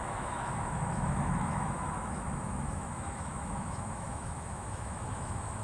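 Steady high-pitched chorus of insects, crickets or cicadas, over a low background rumble of noise that swells slightly about half a second in.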